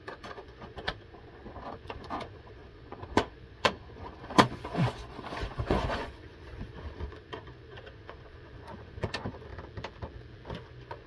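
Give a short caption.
Irregular sharp plastic clicks and snaps.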